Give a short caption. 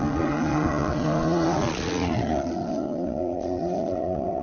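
Two cars at full throttle in a street roll race. The engine note climbs steadily.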